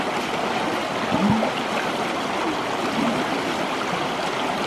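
Shallow rocky river flowing steadily, an even rush of water over stones.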